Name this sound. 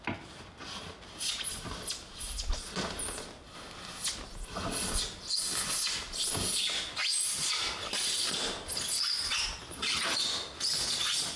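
foam knife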